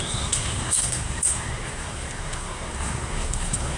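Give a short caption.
Crisp papad crunching between the teeth.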